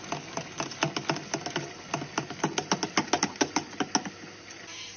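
A white utensil stirring thick yogurt in a glass bowl, clicking and knocking against the glass several times a second; the clicking stops about four seconds in.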